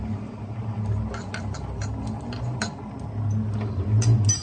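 Niger seeds crackling and popping as they dry-roast in a hot steel kadai, scattered sharp ticks over a steady low hum, with a louder clatter near the end. The crackle is the sign the seeds are roasted enough.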